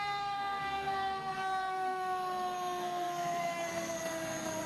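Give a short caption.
Fire engine's mechanical siren wailing: a long, slow fall in pitch as it coasts down.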